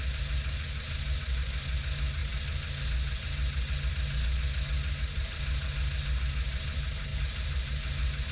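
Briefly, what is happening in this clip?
1992 VAZ 21053's 1500cc four-cylinder engine, fed by a 2105-20 carburettor, idling steadily.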